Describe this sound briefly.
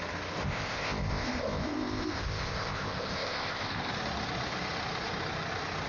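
Caterpillar wheel loader's diesel engine running under varying load as the loader works a sand pile.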